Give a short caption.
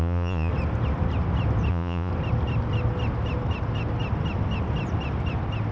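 Outdoor ambience fading in.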